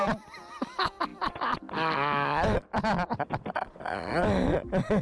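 A man laughing loudly in wavering bursts, with a drawn-out voiced laugh in the middle.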